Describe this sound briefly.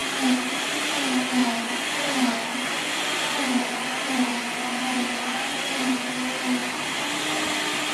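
Countertop blender running continuously, mixing chocolate cake batter; the motor's pitch wavers up and down as the batter churns.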